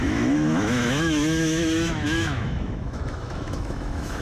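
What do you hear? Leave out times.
Enduro motorcycle engine revving up and down again and again as the rider works the throttle along a rough dirt trail, with a brief drop in level at one point.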